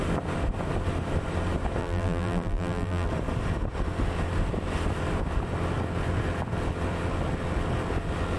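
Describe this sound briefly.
Motorcycle engine running steadily at cruising speed.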